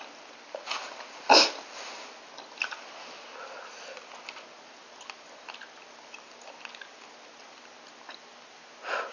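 A person chewing fried barbecue rib meat close to the microphone, with scattered small wet mouth clicks. There is one sharp louder smack about a second in and another softer mouth sound near the end.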